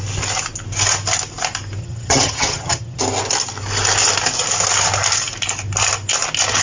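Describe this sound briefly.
Baking paper crinkling and rustling as hands handle dough in a lined pan, in irregular bursts with small clicks and taps. A faint low hum pulses evenly underneath.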